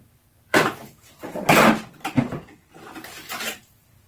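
Plastic packing (zip ties, tape and bubble wrap) crinkling and rustling as it is pulled off the 3D printer's frame, in several short noisy bursts, the loudest a little under two seconds in.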